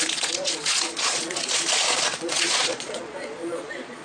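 Foil trading-card pack wrapper crinkling and tearing as it is opened by hand, a quick run of crackles loudest about two seconds in and thinning out near the end.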